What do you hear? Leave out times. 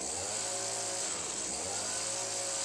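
Echo PB2620 handheld leaf blower's small two-stroke engine running loudly at a steady high speed.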